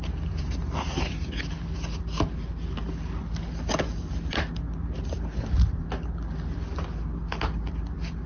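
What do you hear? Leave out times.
Postcards and cardboard packaging being handled: scattered light taps, clicks and paper rustles, a few sharper taps among them, over a faint steady hum.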